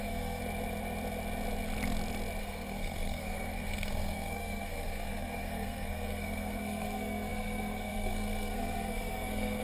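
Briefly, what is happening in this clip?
Motorcycle engine running steadily under way, with road and wind noise.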